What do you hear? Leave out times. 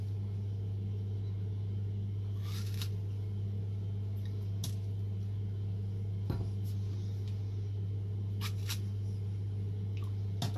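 Scattered light clicks and taps from Holden's red plastic tube strawberry huller as it is pushed through strawberries and handled, about a dozen sharp ticks over a steady low hum.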